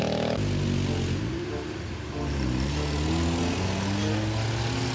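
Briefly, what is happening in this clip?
Small automatic motor scooter engines working hard up a steep hairpin climb.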